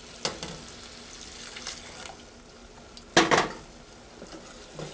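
Risotto rice simmering in a stainless steel saucepan as hot stock is added. Utensils knock sharply against the pot, once about half a second in and louder about three and a half seconds in, with a smaller knock near the end.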